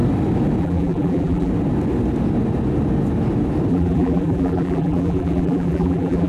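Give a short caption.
Steady cabin noise of an Airbus A320-232 on its descent, heard from a window seat beside the wing: rushing airflow and the hum of its IAE V2500 engine, with a steady mid-pitched drone running through it.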